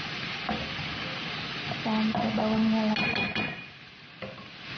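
Minced chicken and diced shallots sizzling as they fry in a pan and are stirred. A little after three seconds in, a few sharp metallic clanks of the utensil against the pan, after which the sizzle briefly dies down before picking up again.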